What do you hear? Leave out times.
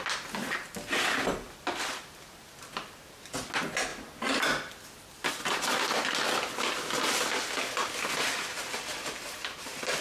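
Kitchen food-prep handling.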